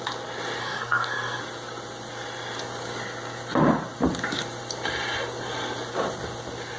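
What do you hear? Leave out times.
A brown glass half-gallon jug being swirled and handled to dissolve honey in hot apple-juice wort: faint liquid sloshing with small clicks.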